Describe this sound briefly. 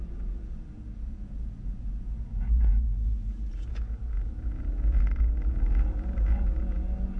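Ford Focus RS Mk3's turbocharged 2.3-litre four-cylinder engine heard from inside the cabin under hard track driving, over heavy road and wind rumble.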